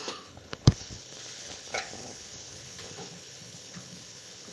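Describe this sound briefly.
A spoon knocks and clinks against a cooking pot a few times.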